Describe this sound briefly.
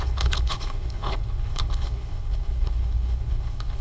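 Scattered light clicks and crinkles from gloved hands handling a foil-covered flat LCD ribbon cable and working it into its connector on a computer motherboard, over a steady low hum.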